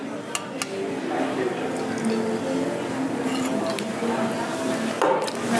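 Fresh lime juice poured from a stainless steel shaker tin into a glass shot glass: a thin, steady trickle lasting about four seconds, with a couple of light clicks near the start and a single knock near the end.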